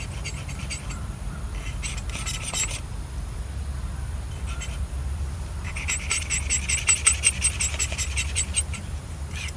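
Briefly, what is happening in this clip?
Palette knife scraping and dabbing paint onto a painting panel: several short runs of light, scratchy ticks.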